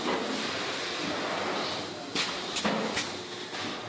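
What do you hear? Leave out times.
Industrial plastics-processing machinery running: a steady hiss with irregular sharp knocks and clanks.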